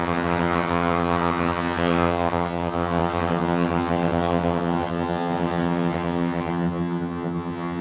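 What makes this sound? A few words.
tram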